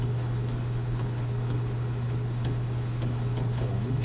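A loud, steady low electrical hum, with irregular light clicks of a stylus tapping and writing on a tablet computer's screen.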